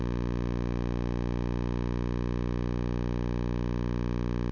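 Steady electrical hum and buzz on the audio line: a constant drone of many fixed tones that never changes.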